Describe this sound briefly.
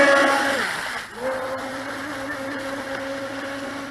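Volantex Vector 70 RC racing boat's 1800 kV brushless motor whining steadily at full throttle on a speed pass.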